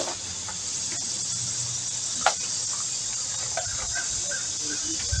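Outdoor insect chorus of crickets, a steady high-pitched chirring, with a few faint chirps and one light click about two and a half seconds in.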